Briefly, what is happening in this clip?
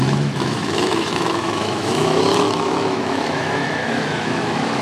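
Several demolition derby pickup truck engines revving, their pitch rising and falling unevenly as the trucks manoeuvre.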